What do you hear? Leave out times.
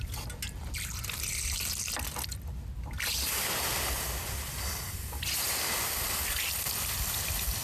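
Water rushing and gurgling out of a portable water pump's casing as its plug is worked out by hand. Faint clicks of the plug turning come first.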